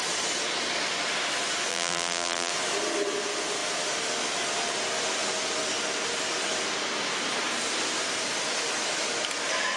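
Steady rushing noise with a faint hum, broken by a single light knock about three seconds in.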